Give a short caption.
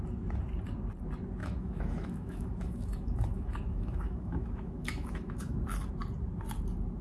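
A person chewing and eating beef steak close to the microphone, with many small wet mouth clicks and a few sharper clicks, over a steady low hum.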